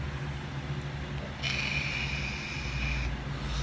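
A vape (e-cigarette) being drawn on: a hiss of air through the device lasting about a second and a half, starting about one and a half seconds in, over a steady low hum.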